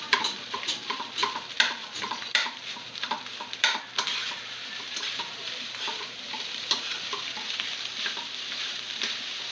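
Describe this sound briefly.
Rice frying in a metal pan on a gas burner: a steady sizzle with many short, sharp pops and clicks as it is stirred.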